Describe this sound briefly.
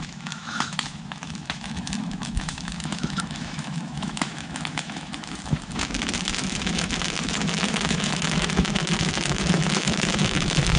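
Smoke-signal fire crackling.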